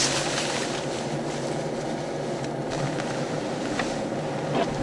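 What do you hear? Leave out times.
Fabric and gear rustling and being handled inside a car, with small clicks, over a steady low hum.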